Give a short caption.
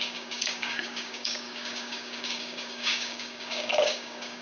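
Ice cubes clinking and rattling in a plastic tumbler as it is tipped up, with sips through a straw: short clicks and clatters.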